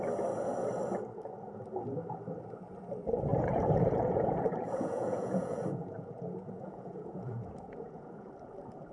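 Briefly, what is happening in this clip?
Underwater sound picked up by a diver's camera.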